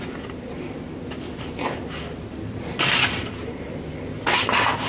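Hands crumbling and scraping kinetic sand in a tray: faint rustling, with two short scraping rustles, one about three seconds in and a louder one near the end.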